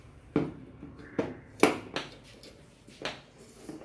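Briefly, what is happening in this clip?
Metal rods and clamps of a Thompson surgical retractor frame being handled and fitted together, clinking against each other and knocking on a wooden tabletop.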